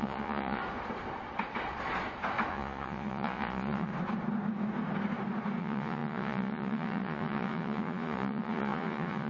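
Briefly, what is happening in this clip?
Running sound of a JR East E233-0 series electric commuter train heard from inside the car: steady rolling noise of wheels on rail.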